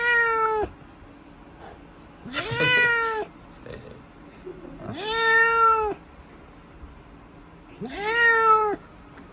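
Domestic cat meowing four times from inside a pet carrier. Each meow is long and drawn out, lasts just under a second, rises at the start and then holds its pitch. These are protest cries from a cat that dislikes the vet.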